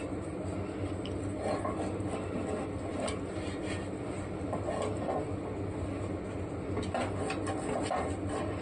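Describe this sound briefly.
Silicone pastry brush being worked over a Prestige metal loaf pan as it is greased: soft brushing with a few short metallic clanks of the brush and pan.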